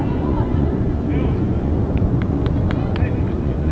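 Open-air field ambience at a women's soccer match during a free-kick stoppage: faint distant voices calling out on the pitch over a steady low rumble. A few sharp claps or clicks come in quick succession past the middle.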